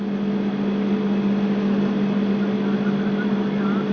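Steady low electrical hum over a faint even hiss.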